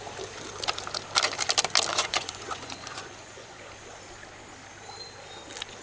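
Water trickling steadily in a jungle stream, with a quick run of crackling plastic clicks lasting about a second and a half a second in as a cut plastic-bottle fish trap is handled.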